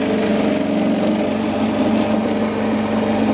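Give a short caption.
Motor-driven grating machine running steadily, its spinning ribbed metal drum shredding arrowroot rhizomes into pulp as they are pressed against it by hand.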